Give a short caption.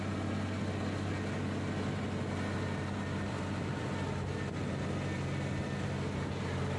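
Mahindra B 275 DI tractor's three-cylinder diesel engine running steadily on the road, heard from on board the tractor.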